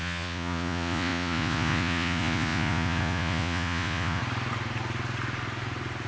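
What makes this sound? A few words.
vehicle engine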